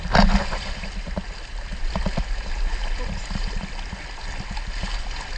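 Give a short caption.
Steady rush of shallow river water flowing past the microphone.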